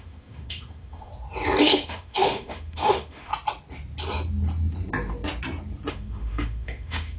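A man eating sundae-gukbap (blood-sausage and pork soup) from a spoon: a few short, loud slurps between about one and a half and four seconds in, then chewing with many small wet mouth clicks.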